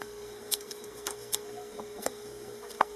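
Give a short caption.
Scattered light clicks and soft wet taps as raw marinated chicken drumsticks are lifted from a bowl and set down one at a time on a stainless wire-mesh air-fryer rack. A steady hum runs underneath.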